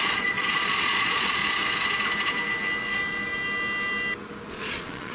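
A steady electrical whine of several evenly spaced pitched tones from the bench test equipment. It cuts off abruptly about three and a half seconds in, as the setup is switched back to ambient pressure. A faint click follows near the end.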